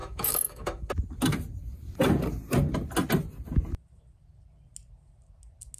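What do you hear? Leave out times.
Ratchet wrench with a 13 mm socket clicking as it runs the seat's bolts into the swivel-seat base, mixed with metal clinks of bolts, lock washers and the seat rail being handled.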